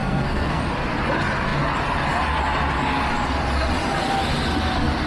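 Steady city road traffic: cars and buses running past on the street alongside, a continuous low rumble with a faint whine that falls slightly in pitch through the middle.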